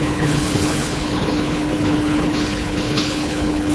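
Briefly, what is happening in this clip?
High-frequency welding tube mill running in production.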